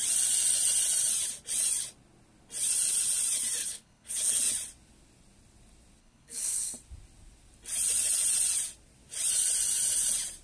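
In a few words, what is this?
toy motor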